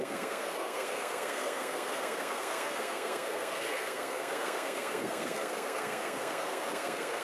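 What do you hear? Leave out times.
Strong wind buffeting the microphone over a rough, choppy sea: a steady rushing noise, broken by a few brief knocks.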